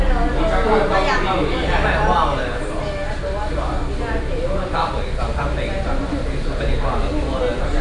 Guangming St., Xindian Dist., New Taipei City - In the restaurant
In the restaurant